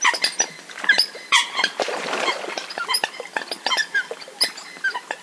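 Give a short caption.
Eurasian coots giving fight calls: a dense, overlapping run of short, sharp, high calls and clicks.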